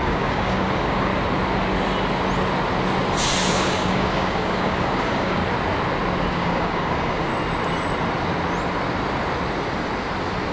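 City buses running at a bus terminal: a steady engine hum over general traffic noise, with a short air-brake hiss about three and a half seconds in. A single sharp click near the end.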